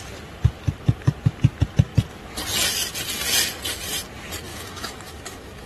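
Dry leaf litter crackling and rustling as a hand brushes it aside around a young cep, about two seconds in, after a quick run of about nine soft low thumps.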